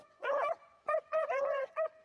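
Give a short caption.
Pack of beagles baying as they trail a rabbit's scent line, many short yelping calls overlapping.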